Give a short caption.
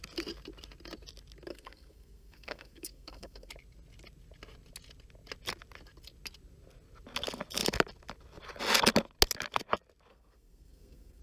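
A metal rod probing and scraping in a rock crevice, ticking and crunching against rock, shells and gravel while sand and shell are scraped out to get at a crab hiding at the back.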